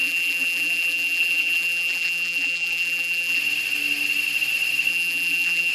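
A steady high-pitched whistle-like tone, held unchanged, over a constant hiss.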